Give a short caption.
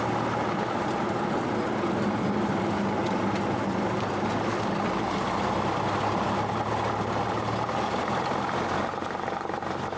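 Cessna 172's four-cylinder piston engine and propeller running steadily at taxi power, heard inside the cabin.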